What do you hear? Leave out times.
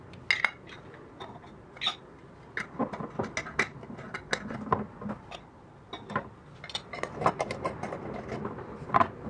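Lids being set and screwed onto glass jars: scattered light clicks and taps of lid on glass, with jars knocking on a countertop.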